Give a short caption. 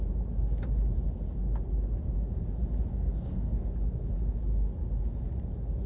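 Inside the cab of a 2018 Toyota 4Runner driving fast on a dirt road: a steady low rumble of tyres and drivetrain, with scattered sharp ticks.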